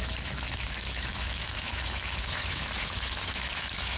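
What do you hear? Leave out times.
Oil in an open sardine tin sizzling and crackling as the tin heats directly over a camping gas stove.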